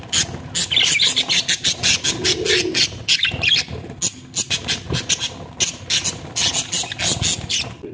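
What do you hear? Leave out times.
Budgerigar chicks chirping in long spells of rapid, scratchy calls. Short low coos repeat in the background.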